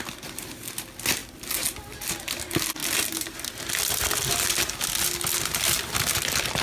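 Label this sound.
plastic packaging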